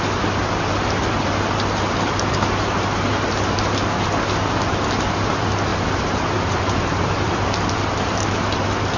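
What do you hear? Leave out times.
Steady rain falling, with scattered ticks of individual drops over an even hiss and a low steady hum underneath.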